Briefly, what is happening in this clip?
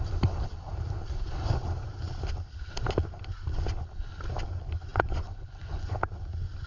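Wind buffeting an action camera's microphone during a fast ski descent, a heavy, fluttering rumble. Over it come frequent short scrapes and clatters of ski edges on snow.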